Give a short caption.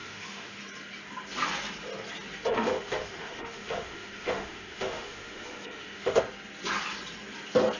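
Kitchen tap running into the sink while glass jars are rinsed, with frequent short clinks and knocks of glass against the sink and other jars.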